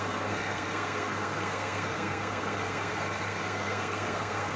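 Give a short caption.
Zanussi ZWF 1621 W front-loading washing machine running on a rinse: a steady low hum with an even hiss over it.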